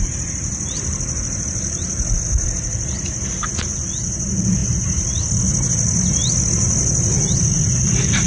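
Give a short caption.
Steady high-pitched insect chorus droning without a break, over a low rumble, with a few sharp clicks scattered through it.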